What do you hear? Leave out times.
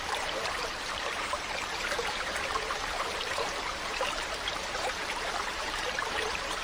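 Flowing water running steadily, the sound of a stream, without pause.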